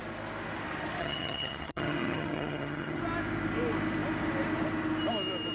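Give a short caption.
Wheeled hydraulic excavator's diesel engine running steadily under load as it works.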